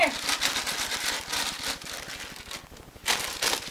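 A short call of "Here!", then scratchy rustling and scuffling on the carpet while a ferret is played with, with a louder rustle a little past three seconds in.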